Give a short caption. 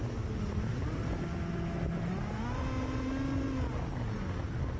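Electric motor and propeller of an FPV flying wing whining steadily over heavy wind rumble on the onboard camera.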